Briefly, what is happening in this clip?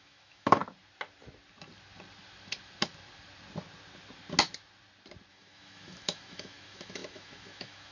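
Metal parts of a dismantled fan motor and pliers clinking and knocking on a workbench.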